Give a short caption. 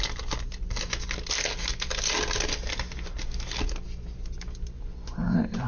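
Foil wrapper of a Panini Flux basketball card pack crinkling and tearing as it is pulled open by hand.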